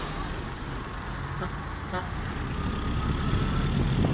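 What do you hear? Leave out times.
Road noise heard from the open bed of a moving pickup truck: engine drone and tyre and traffic noise, including a bus running close alongside, growing steadily louder.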